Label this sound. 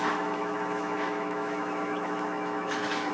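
electrical hum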